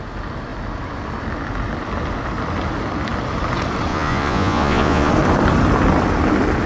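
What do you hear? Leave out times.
A motor vehicle approaching along the street.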